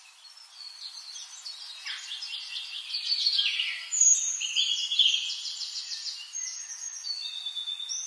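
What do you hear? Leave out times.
Forest songbirds singing.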